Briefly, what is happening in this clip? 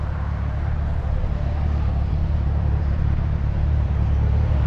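Reims Cessna F172M Skyhawk's four-cylinder piston engine and propeller running at taxi power, growing steadily louder as the plane taxis toward the microphone.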